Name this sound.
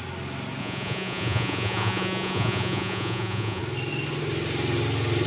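vehicle engine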